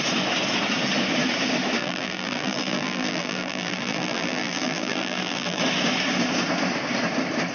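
Steady rumble and rattle of a moving vehicle, heard from on board.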